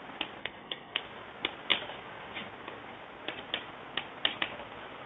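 Chalk writing on a blackboard: a run of light, irregular taps and short scratches, a few each second, as the chalk strikes and drags across the board with each stroke.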